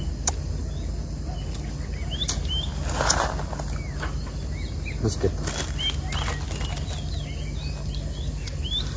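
Small birds chirping repeatedly over a steady low outdoor rumble, with a few sharp clicks and a brief rustle about three seconds in.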